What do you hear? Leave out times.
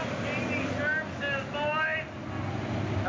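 A pack of dirt-track modified race cars with V8 engines running together, loud and continuous, many engines revving and falling back in overlapping pitches.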